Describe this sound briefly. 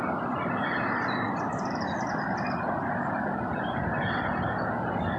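Steady rumble of road traffic.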